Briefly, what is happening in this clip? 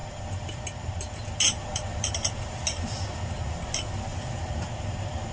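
A metal fork and spoon clinking and scraping against a ceramic bowl while stirring a chocolate mixture, in many light, irregular clinks.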